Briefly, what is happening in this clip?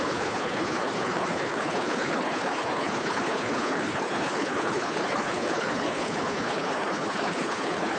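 A river flowing: a steady, even rush of moving water that never lets up.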